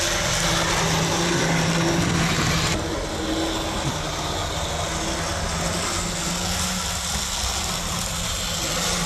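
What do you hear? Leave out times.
AZL Z scale SD70ACe model locomotive running on its track.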